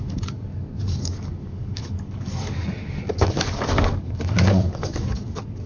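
Handling of a vinyl LP: a clear plastic outer sleeve crinkling and the record in its paper inner sleeve sliding out, heard as irregular rustles and scrapes with a few light knocks.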